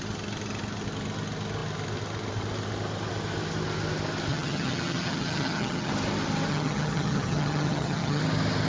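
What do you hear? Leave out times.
Ride-on lawn mower's engine running steadily while mowing.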